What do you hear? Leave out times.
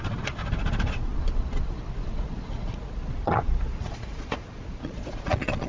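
A hand file rasping in repeated strokes across the rusty steel threads of an antique spiral jack's screw.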